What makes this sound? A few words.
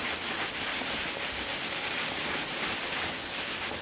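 cat toy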